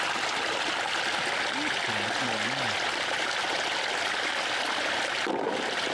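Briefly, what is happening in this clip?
Shallow muddy water flowing and trickling steadily.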